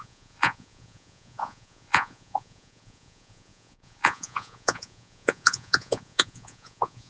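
Scattered light, sharp clicks and taps close by, with a quick irregular run of them about five seconds in.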